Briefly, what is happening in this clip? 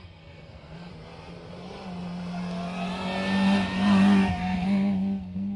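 Rally cars' engines at high revs on a special stage, three in turn, each growing louder as it approaches and cutting off suddenly.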